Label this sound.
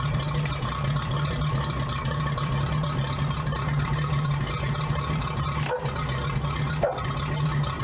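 motor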